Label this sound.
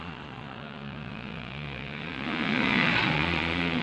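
vehicle engine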